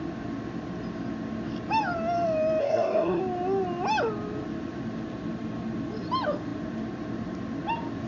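Dog howls and whines played through a laptop speaker: a long falling howl about one and a half seconds in, a lower held note right after, then a few short rising whines.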